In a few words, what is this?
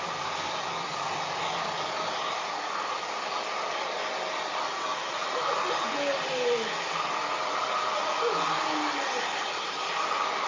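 hair dryer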